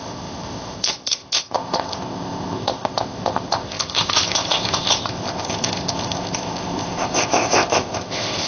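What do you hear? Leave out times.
Close-up skincare handling sounds.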